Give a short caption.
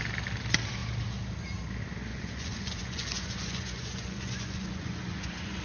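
A motor vehicle engine running steadily, a continuous low hum.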